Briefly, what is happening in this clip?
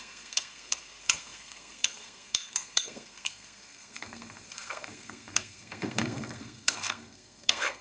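Metal spoon stirring vegetables and chicken in tomato sauce in a non-stick frying pan, with many sharp clicks and scrapes of the spoon against the pan over a light sizzle.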